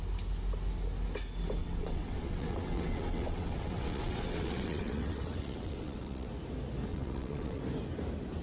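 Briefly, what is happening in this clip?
An MBTA power wash train passes close by, led by a non-rebuilt EMD F40PH diesel locomotive, whose two-stroke V16 engine drones under the rumble of wheels on rail.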